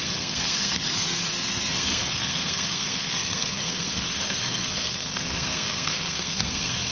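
Ground-beef patty sizzling steadily in a hot frying pan while it is pressed flat with a spatula and spoon, the smashing step of a smash burger.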